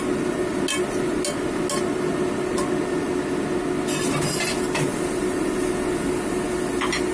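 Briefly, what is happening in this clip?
Metal spatula knocking and scraping in a non-stick frying pan as scrambled egg is scooped out onto a plate.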